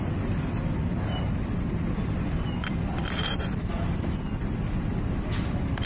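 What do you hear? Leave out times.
Insects chirring in one steady, high-pitched continuous drone.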